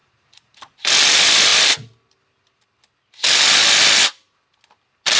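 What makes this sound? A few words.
power tool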